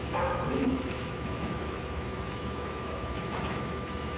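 Steady hum of plastic-parts production-line machinery with a thin high tone running through it. About half a second in, hard plastic parts clatter briefly.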